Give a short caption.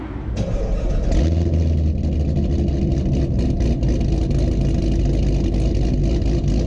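Supercharged LT4 V8 of a 2019 Corvette Z06, heard from inside the cabin.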